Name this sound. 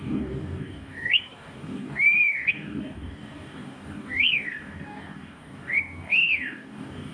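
cockatiel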